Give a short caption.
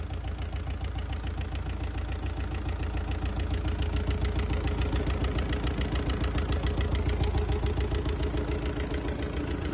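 1992 Isuzu 4BD2TC turbocharged four-cylinder diesel engine running on test.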